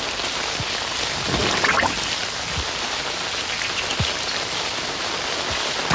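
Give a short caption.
Steady rain falling, an even hiss.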